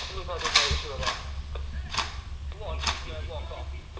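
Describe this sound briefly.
A handful of sharp single cracks from airsoft guns, spread irregularly, with faint far-off shouting voices, over a steady low rumble.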